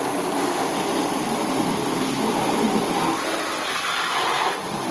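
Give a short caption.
High-pressure water jet spraying and splashing against a pickup truck's body panels, wheel and rear window, a steady hiss that changes in tone and loudness as the jet moves over different surfaces.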